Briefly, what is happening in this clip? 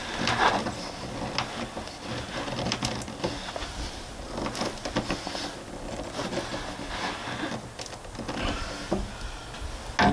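Hand screwdriver driving screws into a RAM mount ball base on an aluminum jon boat deck: scattered metal clicks and scrapes.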